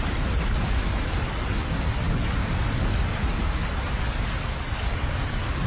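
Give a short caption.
Wind and road noise from a moving car: a low, gusting rumble that swells and fades over a steady hiss.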